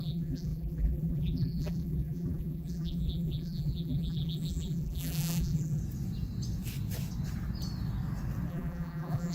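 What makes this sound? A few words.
bird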